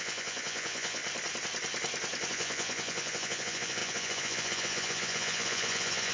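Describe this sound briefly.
Stuart triple expansion model steam engine running during its running-in, a fast, steady mechanical clatter from its many moving parts, made louder by the workbench it sits on acting as a soundboard.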